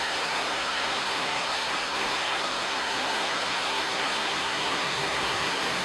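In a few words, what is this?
hailstorm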